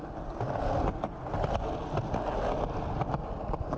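Skateboard wheels rolling on a concrete sidewalk: a steady rolling rumble broken by irregular clacks as the wheels cross the joints between slabs.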